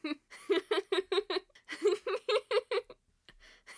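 A girl laughing in four bursts of quick, even 'ha' pulses, with short pauses between them.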